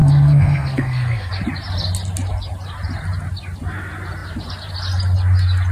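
Small birds chirping and twittering, with a low steady hum underneath that drops in pitch about a second in and grows louder near the end.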